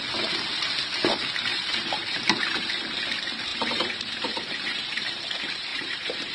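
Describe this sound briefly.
Stir-frying in a metal wok: a steady sizzle of chicken gizzards, livers and vegetables.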